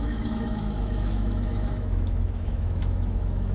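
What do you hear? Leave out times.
Open passenger tram moving along, heard from its rear bench.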